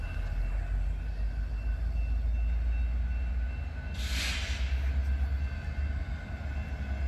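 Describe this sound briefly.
Freight train led by BNSF diesel locomotive 2911 rolling slowly up and past.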